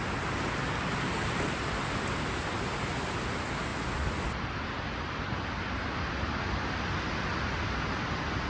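Strong wind rushing, a steady even noise that cuts in abruptly about a third of half a second in and holds at one level.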